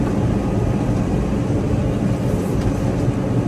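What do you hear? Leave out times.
Massey Ferguson 5S.145 tractor's engine running steadily while driving, heard from inside the cab as a low drone with a thin steady whine.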